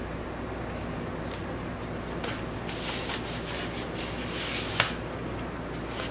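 A vinyl LP's paper inner sleeve and cardboard album jacket rustling and sliding as they are handled, with a sharp tap about five seconds in, over a steady low hum.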